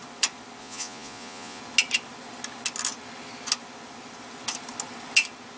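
Small, sharp metal clicks and taps, about a dozen at irregular intervals, as steel pinion shaft bolts are handled and fitted into a Ford 7.5 rear axle's differential carrier. A steady low hum runs underneath.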